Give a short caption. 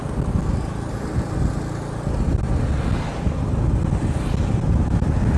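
Wind buffeting the microphone on a moving motorcycle taxi.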